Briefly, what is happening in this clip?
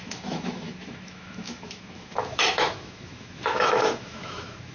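Scraping and scooping out the flesh inside a whole pumpkin, hollowing it out: irregular scrapes in short runs, with a few sharp knocks and clicks.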